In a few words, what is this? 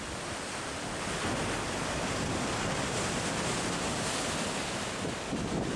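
ocean waves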